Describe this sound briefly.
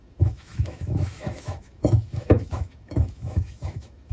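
Hands pressing and gathering a soft, ghee-rich flour dough in a bowl, only binding it together rather than kneading: faint, irregular squishing and light knocks against the bowl.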